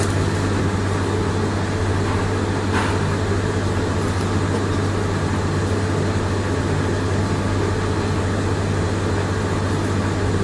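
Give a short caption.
A steady low mechanical hum, like a motor running, with a faint tick or two.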